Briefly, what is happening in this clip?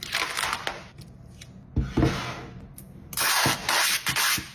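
Adhesive vinyl decal sheets and clear transfer tape being peeled, rubbed and handled: a run of irregular rustling, scraping and crinkling strokes with short pauses between them.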